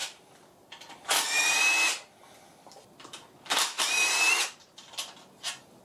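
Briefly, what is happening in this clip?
Cordless drill-driver undoing bolts on an engine.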